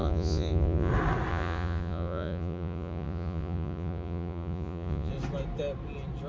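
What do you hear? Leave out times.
Automatic car wash machinery heard from inside the truck's cab.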